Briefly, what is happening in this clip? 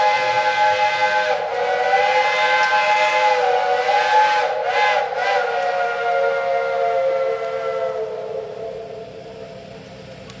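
Steam locomotive's chime whistle blowing one long, drawn-out sounding of several tones together, wavering a little in pitch, with a few brief dips and breaks.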